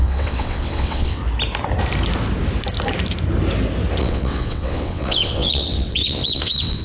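Duckling peeping: a couple of faint high peeps early, then a quick run of about five short, high, loud peeps in the last couple of seconds.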